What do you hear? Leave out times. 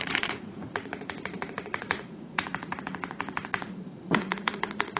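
Typing on a QK65 aluminium mechanical keyboard with lubed Jwick Black linear switches and lubed Owlab stabilizers: quick runs of clacky keystrokes with short pauses between bursts, and no hollowness.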